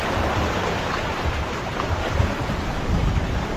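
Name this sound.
waves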